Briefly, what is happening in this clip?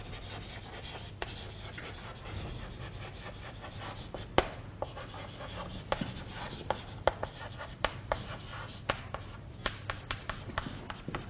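Chalk writing on a blackboard: faint scratching with many short sharp taps as the letters are formed.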